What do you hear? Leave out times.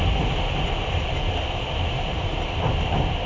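Moving passenger train heard from inside a carriage: a steady rumble of wheels on rails.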